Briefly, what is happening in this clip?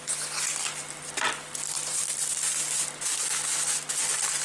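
Small cardboard boxes and plastic wrapping handled by hand.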